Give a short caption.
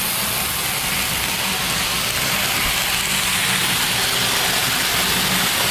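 N scale model trains running steadily around a track: a constant hiss with a faint low hum underneath, no clicks or changes standing out.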